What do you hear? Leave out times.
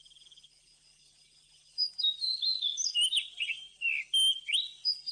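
Oriental magpie-robin (kacer) singing a run of loud phrases of quick, sharp whistled notes sliding up and down.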